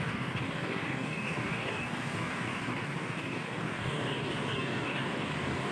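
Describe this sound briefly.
Mini sugarcane juice machine running steadily, its motor turning the rollers that crush the cane and press out the juice.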